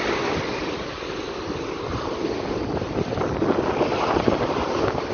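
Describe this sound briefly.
Sea waves washing on the shore.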